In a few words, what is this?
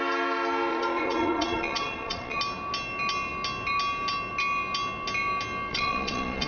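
train horn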